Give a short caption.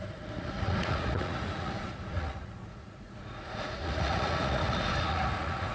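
Wind rushing over the camera microphone of a paraglider in flight, rising and falling in three swells.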